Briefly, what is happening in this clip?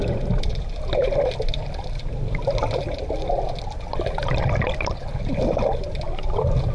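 Seawater sloshing and bubbling around an action camera carried by a swimmer, with irregular splashy surges from the strokes and a low rumble of moving water.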